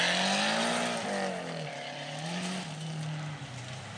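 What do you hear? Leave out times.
Rally cars on a gravel stage, engines revving hard up and down through the gears as they come through, in several loud passes. The tyres scrabble and throw gravel.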